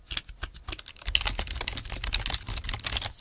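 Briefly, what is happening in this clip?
Rapid typing on a computer keyboard: a dense, uneven run of key clicks over a low hum.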